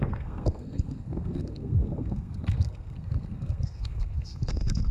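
Water sloshing and splashing close against a GoPro held at the surface as a swimmer moves through the sea alongside a dolphin, with wind buffeting the microphone.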